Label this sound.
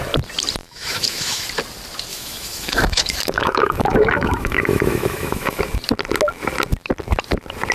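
splashing water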